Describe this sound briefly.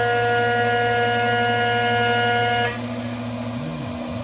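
CNC milling machine's end mill facing an aluminium part: a steady multi-pitched cutting whine over the constant hum of the spindle.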